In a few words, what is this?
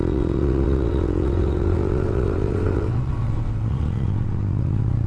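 motorcycle engine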